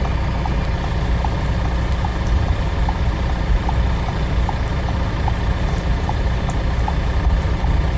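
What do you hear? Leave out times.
Car engine idling, a steady low rumble heard from inside the cabin.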